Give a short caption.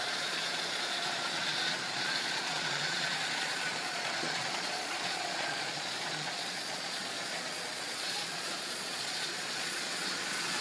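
Model railway trains running on the track: a steady rumble of wheels on rail with a motor whine that wavers up and down in pitch.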